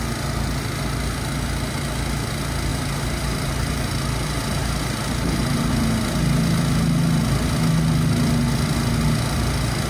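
Steady low mechanical hum and rumble, with a humming tone that swells in about halfway through and fades near the end.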